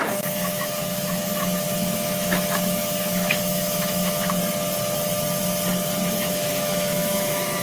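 Steady mechanical hum of workshop machinery running, with a sharp knock right at the start and a few light taps of hands handling the hardwood beams.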